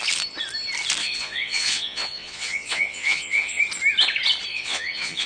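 Small birds chirping: short high chirps, including a quick run of repeated chirps in the middle, mixed with scattered sharp clicks.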